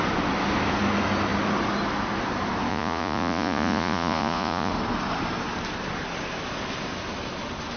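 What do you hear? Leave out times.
Motorcycle engine and street traffic noise, swelling and fading several times.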